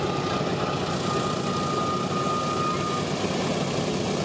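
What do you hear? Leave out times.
Boeing B-17 Flying Fortress's four Wright R-1820 Cyclone radial engines running steadily as the bomber taxis, with a thin high whine coming and going over the drone.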